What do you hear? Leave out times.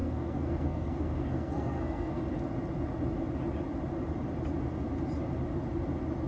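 Steady low cabin drone of a Boeing 737-800 in the climb, its jet engines and the rushing air heard from inside the cabin.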